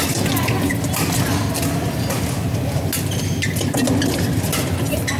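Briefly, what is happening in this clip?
Badminton rackets striking a shuttlecock in a fast doubles rally.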